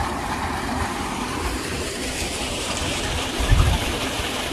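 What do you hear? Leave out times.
Water gushing from a solar-powered tubewell's discharge pipe into a concrete tank, a steady rushing splash.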